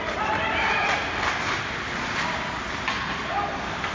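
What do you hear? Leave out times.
Ice hockey game sounds in a rink: voices calling and shouting at intervals over a steady din, with sharp clacks of sticks and puck and occasional thuds against the boards.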